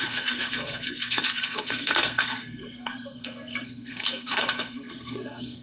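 Shredded cheese being sprinkled by hand onto hot dip in a glass casserole dish: a soft rustle that fades after about two and a half seconds. A sharp click comes about two seconds in, then a few fainter clicks, over a faint steady hum.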